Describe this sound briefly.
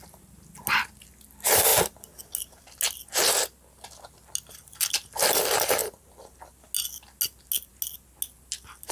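Close-up eating sounds: noodles slurped in several drawn-out slurps, with chewing and short crunchy clicks between them.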